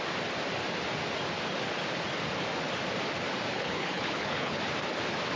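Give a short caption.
Steady rush of flowing water, slowly growing louder.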